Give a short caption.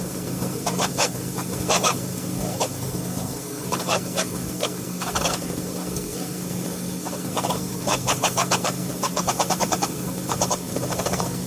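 An FPR Himalaya v2 ultra-flex-nib fountain pen scratching across sketchbook paper in short strokes, with quick runs of rapid back-and-forth hatching strokes.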